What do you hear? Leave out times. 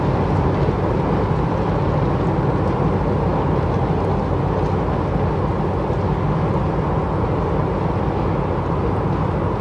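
Cargo ship KRISLIN's engine running with a steady low hum as it passes, together with the rush of water churned up at its stern. It grows gradually fainter as the ship moves away.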